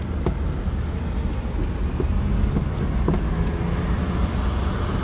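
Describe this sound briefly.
Car driving in traffic, heard from inside the cabin.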